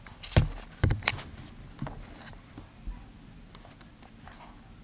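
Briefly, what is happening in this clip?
Handling noise as the camera is moved about close inside the hamster's bin.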